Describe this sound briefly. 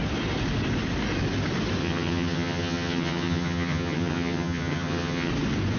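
Double-stack intermodal freight cars rolling past, their steel wheels making a steady, loud noise on the rails with a faint clatter over the joints.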